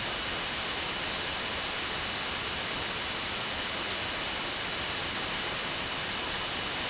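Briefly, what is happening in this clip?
A single continuous high-pitched sine-wave test tone at 8818 Hz, held perfectly steady at one pitch and level.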